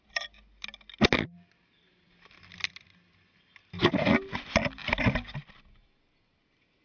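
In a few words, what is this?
pigeon wings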